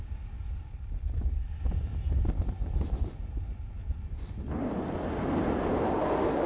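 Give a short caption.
Wind buffeting the microphone of a camera hung beneath an ascending weather balloon.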